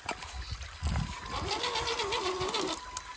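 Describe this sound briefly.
Electric motor and drivetrain of a 6x6 RC scale truck whining in repeated short bursts of throttle as it crawls over creek-side rocks, with a faint steady whine between bursts. A creek trickles underneath.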